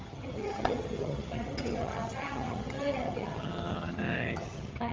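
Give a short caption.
A little water poured into a hot stainless steel pan of frying aubergine, onion and spice powder, hissing and sizzling loudly as it hits the oil.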